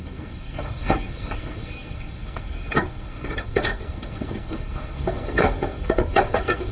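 Metal clinks and knocks of a pry bar levering down on a vehicle's engine cradle while an engine mount is worked loose. The knocks are scattered at first, then come faster and louder in the last two seconds.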